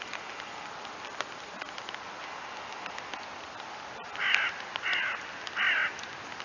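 Three short, harsh crow caws in quick succession about four and a half seconds in, over a steady low hiss with scattered light ticks.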